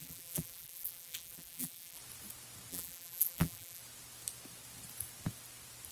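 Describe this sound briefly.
Two baby Sulcata tortoises biting and tearing crisp leafy greens: faint, irregular little clicks and crunches.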